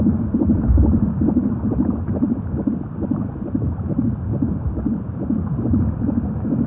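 Low, muffled rumbling noise that swells and fades irregularly, with no clear rhythm and nothing high-pitched.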